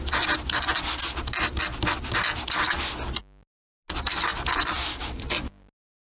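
Fountain pen nib scratching faintly across paper in a quick run of short writing strokes. The strokes pause briefly just over halfway and stop near the end.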